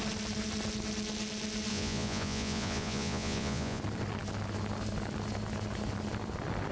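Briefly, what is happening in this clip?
DJI F550 hexacopter's six motors and propellers droning steadily, heard from its own onboard camera, with wind rushing over the microphone; the hum shifts in pitch now and then as the craft slowly descends in an auto-land set off by battery trouble.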